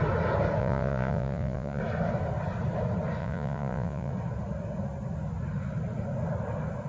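Jet engine noise of an Embraer 195 airliner on landing approach with gear down, a steady rushing sound that slowly fades as the plane flies away.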